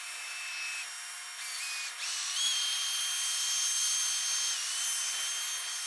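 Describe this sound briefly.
Track maintenance machines, a tamper and a ballast regulator, working on sped-up timelapse audio: their engines come out as a high-pitched whine with steady tones over a rough hiss.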